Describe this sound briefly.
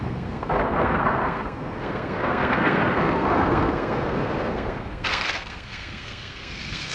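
Wind rushing over an action camera's microphone in paraglider flight, coming in gusts that swell and ease.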